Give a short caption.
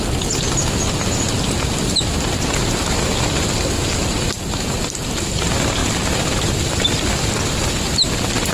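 Steady hiss of water spraying and falling on wet ground and leaves. Short, high bird chirps are scattered through it.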